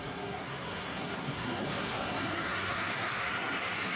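A heavy truck towing an empty multi-axle flatbed trailer passes close by, its engine running with a low hum and its tyres and trailer rising to a loud rush about two and a half seconds in.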